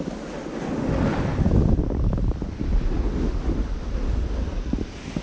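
Wind buffeting the microphone: a rough, rumbling rush that swells and fades.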